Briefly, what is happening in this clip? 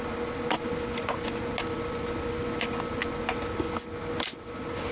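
A series of sharp clicks and snaps from handling a multimeter: test-lead plugs worked in and out of its terminals, over a steady electrical hum.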